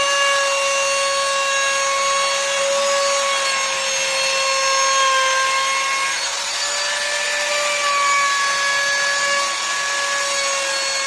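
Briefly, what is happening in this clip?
Electric trim router running at full speed while cutting along the edge of a rubberwood frame: a steady high whine that dips slightly in pitch now and then.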